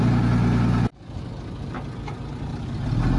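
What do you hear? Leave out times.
Diesel engine of heavy construction machinery running steadily.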